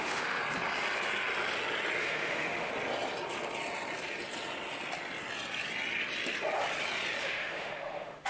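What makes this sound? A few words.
spray foam can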